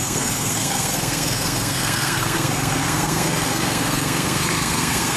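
A motor vehicle's engine running steadily with a low hum, growing louder a little before halfway through.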